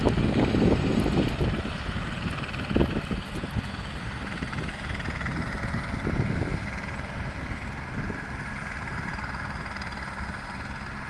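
Helicopter flying away, its rotor and engine noise loudest at first and fading steadily.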